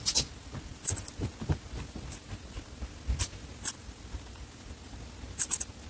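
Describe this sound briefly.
Guinea pig chewing a piece of raw carrot.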